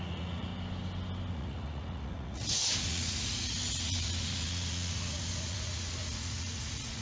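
Diesel road-switcher locomotive's engine running steadily as the train moves slowly past, with a short, loud hiss of released air from the train's air system about two and a half seconds in.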